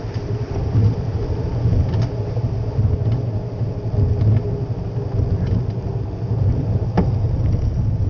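Bicycle riding noise through a GoPro Hero4 Session's microphone: a steady low rumble of wind on the microphone and tyres rolling over paving stones, with a few light clicks and rattles from the bike, one sharper click near the end.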